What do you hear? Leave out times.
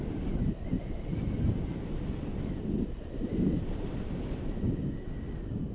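Airflow of a paraglider in flight buffeting the camera's microphone: loud, gusty wind rumble.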